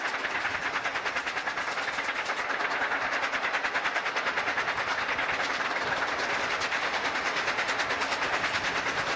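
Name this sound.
steam locomotive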